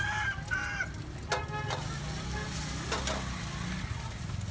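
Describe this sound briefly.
Metal spatula scraping and clanking against a steel wok as fried noodles are stirred and scooped, with frying sizzle, over a steady low rumble.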